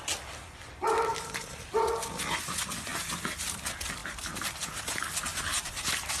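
Chow chow puppy giving two short, high yips about a second and one and a half seconds in, while its dog boots tap and scuff on the pavement as it walks.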